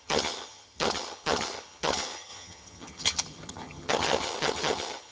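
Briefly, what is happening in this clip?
Rapid pistol fire from a Limited division competitor running a stage: about two dozen shots, often in quick pairs.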